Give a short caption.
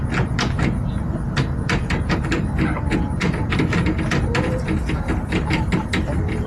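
Chickens pecking, a dense run of quick, irregular taps and clicks on a hard surface.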